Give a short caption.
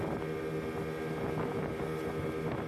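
Johnson outboard motor running steadily at cruising speed, driving a small boat across open water.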